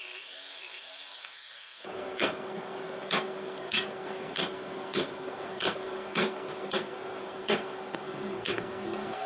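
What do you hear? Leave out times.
Electric jigsaw cutting plywood.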